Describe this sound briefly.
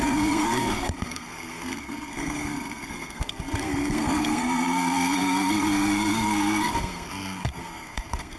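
Vintage motocross bike's engine heard from a handlebar-mounted camera, revving up and falling back again and again as the throttle opens and closes. Several sharp knocks cut in along the way.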